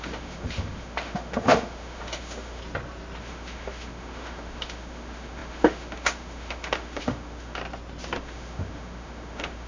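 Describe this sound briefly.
Scattered clicks and knocks as a Winchester M14 CO2 pellet rifle by Daisy is handled and brought up to aim.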